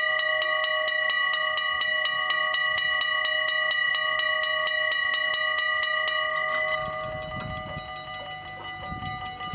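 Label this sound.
crossing bell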